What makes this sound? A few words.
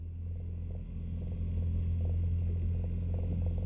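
outboard motor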